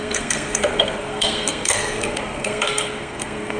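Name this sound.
wrench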